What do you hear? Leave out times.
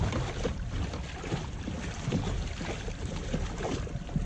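A salmon thrashing in a landing net held at a boat's side.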